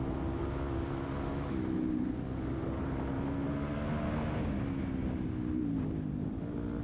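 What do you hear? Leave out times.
Yamaha YZ250F four-stroke single-cylinder dirt bike engine at racing speed, revving up and falling back again and again with the throttle and gear changes.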